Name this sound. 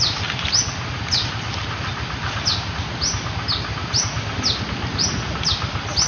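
bird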